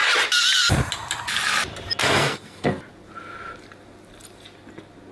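Kitchen sounds of breakfast being made and eaten: a sharp knock as an egg is cracked on a bowl, a few loud clatters and noisy bursts, one with a brief squeal, then quieter clinks of knife and fork on a plate.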